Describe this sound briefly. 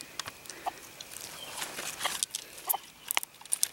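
Junglefowl clucking: a series of short, scattered clucking notes mixed with sharp clicks, used as a lure in wild chicken hunting.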